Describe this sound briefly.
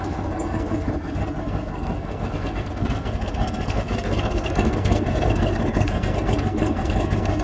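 1968 Dodge Coronet R/T's 426 Hemi V8 idling steadily just after starting.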